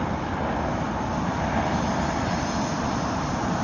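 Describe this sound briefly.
Steady traffic noise from a busy multi-lane expressway: a continuous rush of cars and trucks passing on the road surface.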